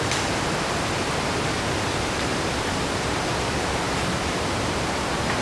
Seigy, France - Hunters and dogs
Wind Underwood in Seigy France, Approaching hunters and dogs barking
by F Fayard - PostProdChahut
Fostex FR2, MS Neuman KM 140-KM120